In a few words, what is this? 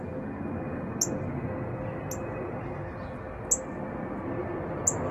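northern cardinal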